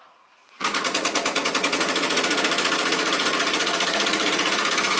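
A small motorised device running with a loud, rapid, even mechanical rattle over a steady hum. It starts suddenly about a second in and cuts off just before the end.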